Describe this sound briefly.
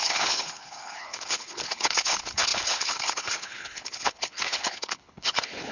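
Brush and branches being cut and broken, in irregular bursts of crunching and snapping.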